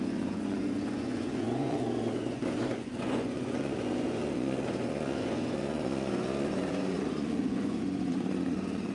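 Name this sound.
engine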